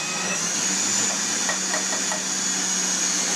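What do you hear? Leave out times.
Electric food processor motor running steadily as onion is grated into the bowl through the feed tube.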